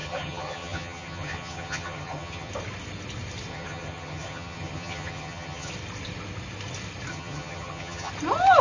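Water running from a garden hose onto a dog being bathed, a steady trickle and splash. Late on, a short cry that rises and falls in pitch is the loudest sound.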